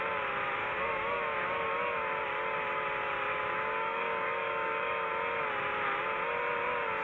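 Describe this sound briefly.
Multirotor drone's propellers whining steadily, the pitch wavering up and down as the motors change speed.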